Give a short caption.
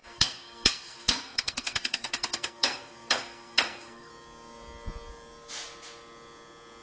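Hammer blows on steel, driving a solid 3/4-inch double-D steering rod into a hollow 1-inch double-D rod: a few single blows.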